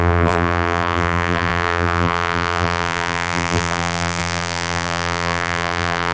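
Boeing 747's four jet engines roaring as the airliner comes over the runway to land, the sound swelling about three and a half seconds in as it passes closest.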